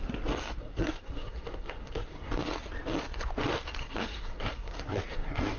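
Ice being crunched and chewed close to the mouth, in repeated crisp crunches about two a second, with a short lull near the middle.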